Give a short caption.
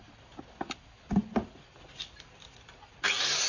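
A few scattered clicks and knocks.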